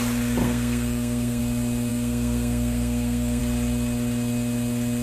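Steady electrical mains hum: a low drone with several evenly spaced higher tones above it, over a faint hiss.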